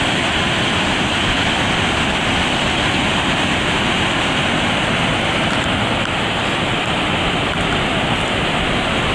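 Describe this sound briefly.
Floodwater rushing over a dam spillway's rock ledges after heavy rain: steady, loud white-water noise, with a few faint brief knocks along the way.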